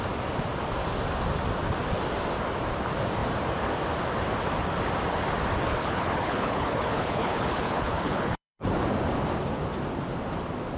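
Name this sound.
ambient noise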